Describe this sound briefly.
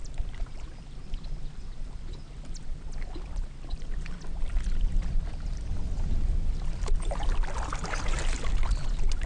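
Water lapping and trickling against a pedal kayak's hull, over a steady low rumble of wind on the microphone.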